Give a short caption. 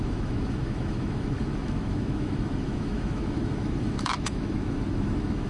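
Inside the cabin of a VW Winnebago Rialta motorhome: the engine note rises as it accelerates.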